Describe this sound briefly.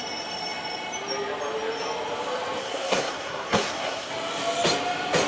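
JR Central 383 series electric train setting off.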